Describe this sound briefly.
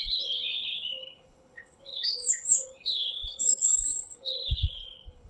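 Songbirds chirping and singing in quick, high phrases with short pauses, over a faint steady hum.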